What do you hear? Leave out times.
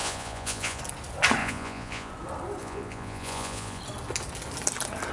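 Sulphur-crested cockatoo pecking seed off a wooden railing.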